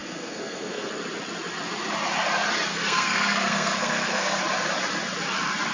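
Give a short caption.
Road traffic passing by.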